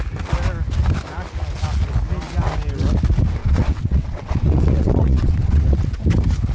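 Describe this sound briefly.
Footsteps crunching and clattering over loose, blocky lava rubble.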